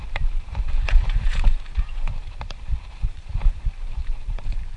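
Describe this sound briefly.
Mountain bike rolling over roots and rocks on a dirt singletrack, heard from a camera riding on the bike or rider: a constant low rumble and thumping from the bumps.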